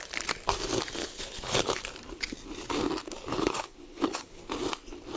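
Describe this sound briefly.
Close-up crunching and chewing of a slab of frozen sweetened ice: crisp bites and a rapid run of chewing crunches.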